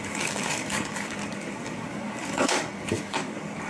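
Clear plastic packaging being unwrapped by hand: soft rustling and crinkling, with a few sharp crackles about two and a half to three and a half seconds in, the first the loudest.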